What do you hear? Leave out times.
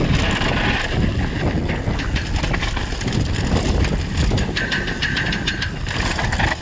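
Mountain bike descending a rough dirt and gravel trail: tyres crunching over dirt and stones and the bike rattling over bumps, with steady wind noise on the microphone.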